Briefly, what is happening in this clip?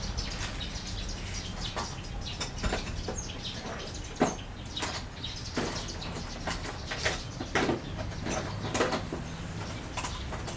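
Scattered rustling and short clicks of small parts being handled, over a steady low hum.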